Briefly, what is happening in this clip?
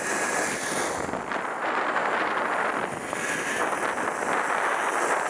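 Zip line trolley rolling fast along the steel cable with a steady whir, mixed with wind rushing over the microphone.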